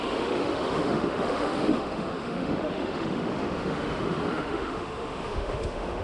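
Surf washing and splashing against jetty rocks, with wind buffeting the microphone.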